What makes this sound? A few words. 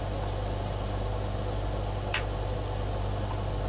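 record player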